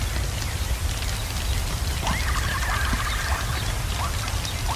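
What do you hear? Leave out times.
Ambience mix of a crackling fire over a steady low rumble, with a bird-like creature calling in short chirpy phrases.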